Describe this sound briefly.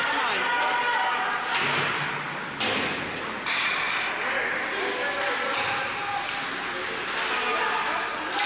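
Ice hockey game play: sharp thuds and slaps of the puck, sticks and players against the boards, over spectators calling and shouting from the stands.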